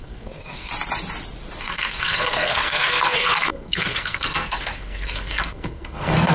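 Salt pattering from a small glass bowl onto potatoes in a pot, then water poured from a jug into the stone-coated pot over the potatoes for several seconds. It ends with a single knock as the pot is set down on the wooden table.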